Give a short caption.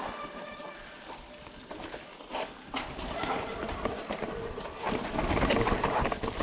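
Mountain bike rolling fast down a dirt singletrack: tyres rumbling over the dirt and the bike rattling and clattering over bumps, with many short knocks.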